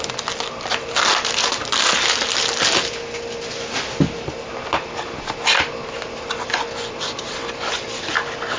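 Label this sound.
packaging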